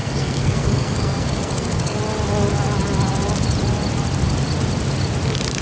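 Insects buzzing, with a fly-like drone passing about two seconds in and rapid high ticking, over a steady low hum.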